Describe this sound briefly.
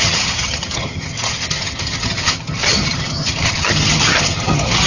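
Aluminium cooking foil crinkling as it is pulled off the roll, torn against the box's cutter edge and scrunched around a potato.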